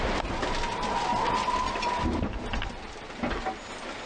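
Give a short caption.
Car crash-test impacts: a run of sharp crashes and crunches over a low rumble.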